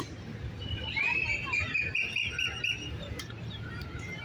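A bird singing: a rising note about a second in, then a quick run of about six short repeated chirps, over a steady low background rumble.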